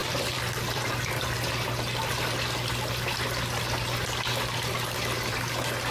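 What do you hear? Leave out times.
Homemade vortex water fountain running: a steady trickling rush of water swirling and draining through the centre hole of the glass cylinder into the sump basin below.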